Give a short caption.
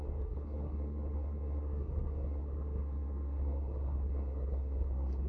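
Car engine and road noise heard from inside the cabin while driving.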